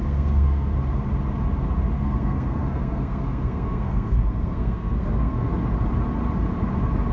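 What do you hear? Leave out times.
Steady low rumble of engine and tyre noise from a car being driven on a paved road.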